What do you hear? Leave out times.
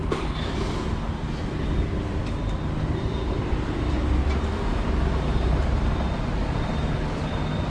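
Street traffic: a steady low vehicle engine hum with a noisy road background.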